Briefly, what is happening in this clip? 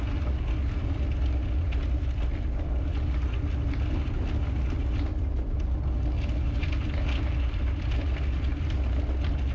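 Steady low rumble of wind buffeting a bike-mounted action camera's microphone, mixed with bicycle tyres rolling on a gravel trail.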